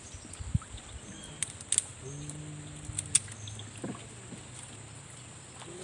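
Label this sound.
fish trap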